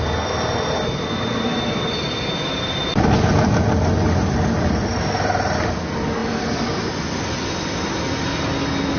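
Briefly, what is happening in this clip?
Mazak Power Center V-15N vertical machining center milling a forged front axle I-beam: continuous metal-cutting machine noise that swells and eases.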